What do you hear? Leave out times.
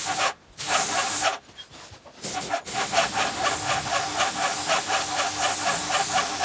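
Graco airless paint sprayer hissing in repeated passes, with a steady tone in the hiss, cutting off sharply each time the trigger is released.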